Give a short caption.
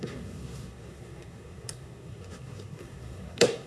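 Scrapbook paper and craft pieces being handled.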